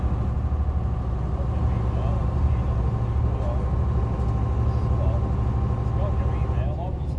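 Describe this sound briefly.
Interior of a Bristol RELH coach under way.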